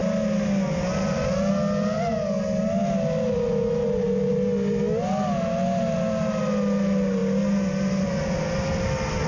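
FPV freestyle quadcopter's brushless motors and propellers whining in flight, the pitch rising and falling with the throttle, with short swells about two and five seconds in.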